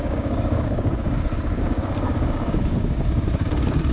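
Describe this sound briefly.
Kawasaki KLR650's single-cylinder four-stroke engine running under way on a dirt track, buried in heavy wind buffeting on the microphone.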